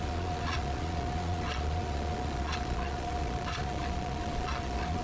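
Wall clock ticking faintly, about once a second, over a steady faint hum.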